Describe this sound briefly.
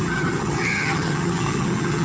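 Tata Hitachi excavator's diesel engine running steadily.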